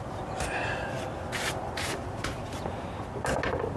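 A few strokes of a stiff-bristle hand brush swept over a scraped wooden stair tread to clear it before priming, then a quick clatter of sharp knocks near the end as the brush is set down on the wooden step.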